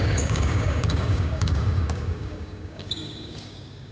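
A basketball is bounced on a hardwood court: several thudding bounces about twice a second, fading out after about two seconds. Short high sneaker squeaks come near the start and about three seconds in.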